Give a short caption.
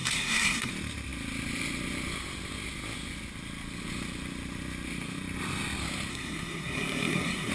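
Pit bike engine running on a rough dirt trail.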